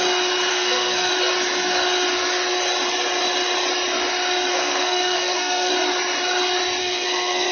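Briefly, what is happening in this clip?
Electric hand mixer running steadily with its beaters in a bowl of batter: a steady motor whine.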